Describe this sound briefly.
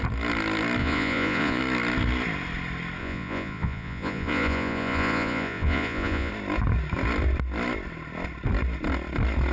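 Off-road dirt bike engine heard from the rider's helmet camera over rough desert ground, with frequent clatter and knocks from the bike over rocks and bumps.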